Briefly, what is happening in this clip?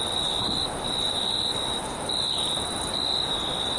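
Crickets chirping at night: a steady, even run of high chirps, with a continuous higher-pitched insect trill above them and a soft steady hiss beneath.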